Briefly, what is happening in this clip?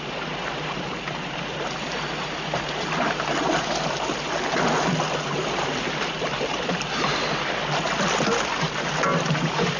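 Sea water sloshing and splashing against the side of a boat, with scattered irregular splashes and knocks as scuba divers go into the water beside the hull.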